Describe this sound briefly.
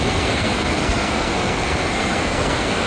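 The Ganges river rushing past: a steady noise of flowing water that shifts abruptly in level a few times.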